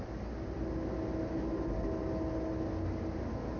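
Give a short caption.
Amtrak passenger train running, heard from inside the coach: a steady low rumble.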